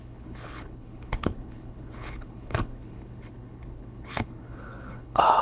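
Pokémon trading cards handled and flipped through one at a time, giving scattered soft clicks and slides of card on card. Near the end a louder hiss lasts about a second.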